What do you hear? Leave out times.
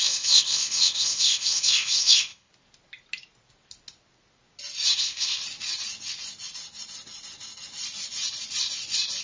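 A Fujiwara Maboroshi gyuto, Shirogami #1 carbon steel, being ground on a water-soaked Suehiro GC-3 #180 coarse whetstone. Each back-and-forth stroke of steel on the rough stone makes a noisy, gritty scrape.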